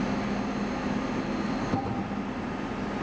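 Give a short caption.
Gildemeister Twin 42 CNC twin-spindle lathe running a machining cycle, with a steady hum and coolant spraying inside the enclosure.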